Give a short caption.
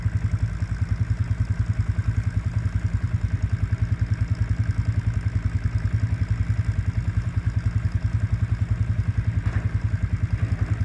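John Deere tractor engine running steadily.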